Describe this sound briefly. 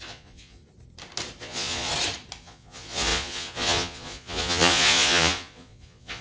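A package being cut open with a small knife, its packaging crinkling and tearing in irregular bursts of rustling and clicking.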